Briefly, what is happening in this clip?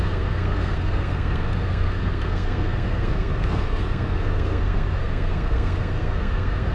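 Commuter rail passenger coach running at speed, heard from inside: a steady low rumble of the train on the track.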